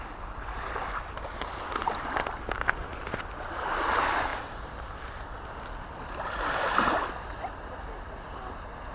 Wyspa Sobieszewska, Gdańsk, Poland - Na plaży
Na plaży, chodzenia po piasku i morze.